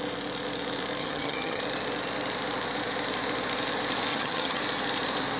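Belt-driven motor-generator rig running: a large DC motor turns a hand-blender DC motor used as a generator, giving a steady hum with a high whine. A faint rising whine comes in about two seconds in.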